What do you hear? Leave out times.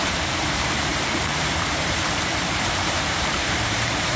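Fountain water jets splashing and falling into the pool: a steady, unbroken rush of water.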